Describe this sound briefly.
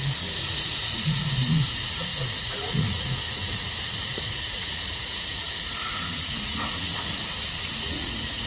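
Steady high hiss of outdoor background noise, with faint low murmurs of distant voices now and then.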